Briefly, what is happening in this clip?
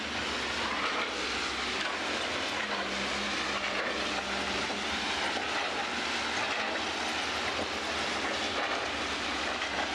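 Hydraulic excavators at work, the nearer Kobelco's diesel engine running under load as its bucket digs and scrapes into loose soil. A continuous, loud mix of engine noise and rapid clattering and crunching.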